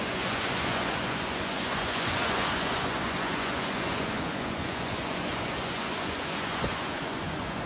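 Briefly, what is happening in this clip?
Gulf of Mexico surf washing onto a sandy beach.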